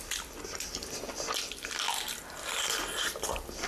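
Close-miked mukbang eating sounds: chewing and wet mouth clicks of a person eating rice with curry, along with fingers mixing rice on the plate. The clicks come irregularly, several a second.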